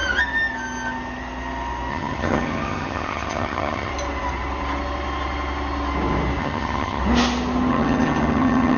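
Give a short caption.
Mack LR natural-gas garbage truck with a Heil Sierra front-loader body and Curotto Can arm. The engine runs at a raised, steady speed while the hydraulic arm works.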